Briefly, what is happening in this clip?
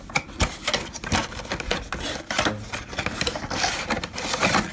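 Cardboard box and clear plastic tray handled and opened: irregular sharp clicks and taps with brief scrapes and rustles of the packaging.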